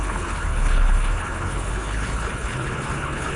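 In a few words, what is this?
car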